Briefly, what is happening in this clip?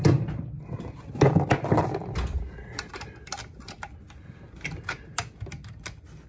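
Brass rifle cartridges clicking and clinking as they are picked out of a plastic ammo box and handled for loading.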